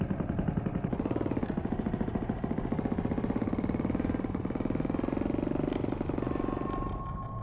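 Underwater noise soundscape of the Noise Aquarium installation playing over its surround sound system: a loud, low, engine-like rumble pulsing rapidly. A steady high tone joins near the end.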